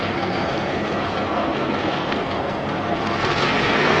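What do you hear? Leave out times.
EMD FP9 and GP7 diesel locomotives hauling a train of autorack cars past at close range: engines running and wheels rolling on the rails as a steady rumbling noise.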